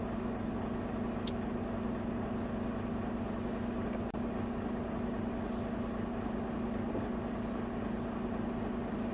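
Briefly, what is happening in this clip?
Parked semi-truck idling, heard from inside the cab as a steady low hum.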